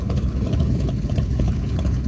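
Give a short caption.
Chopper motorcycle's engine running rough and uneven just after catching on a gasoline prime, struggling to keep going.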